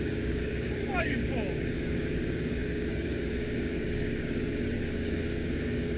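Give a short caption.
Steady drone of a Nord Noratlas transport's twin Bristol Hercules radial engines, heard from inside the cabin.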